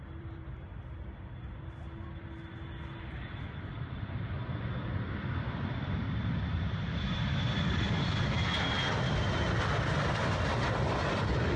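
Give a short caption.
Jet airliner taking off: the engines at takeoff thrust grow steadily louder as it speeds down the runway and passes.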